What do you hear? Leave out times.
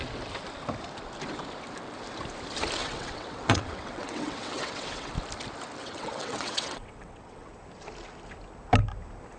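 Water slapping and splashing against an open canoe's hull and paddle strokes in rough lake water, over steady wind and wave noise.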